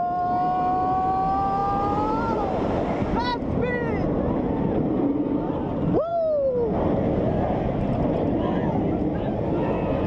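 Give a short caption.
Onboard sound of a B&M inverted roller coaster train running on nylon wheels through its layout: a steady rush of wind and track roar, with riders yelling several times, rising and falling in pitch.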